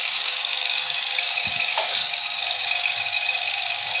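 Refrigeration vacuum pump running steadily with a constant hum and hiss, near the end of evacuating an air conditioner, the gauge manifold's low-side valve just closed off. A light knock about two seconds in.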